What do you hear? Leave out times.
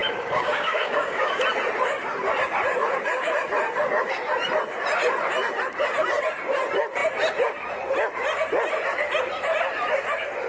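Many dogs barking at once, a dense, unbroken chorus of overlapping barks.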